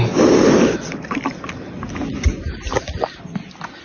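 A mustang breathes out through its nostrils right at the microphone, one short breath about half a second in, followed by faint small clicks.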